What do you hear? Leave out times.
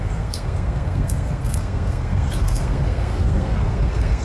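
Aldabra giant tortoises biting and chewing cut grass: short crisp snaps and crunches scattered through the clip, over a steady low rumble.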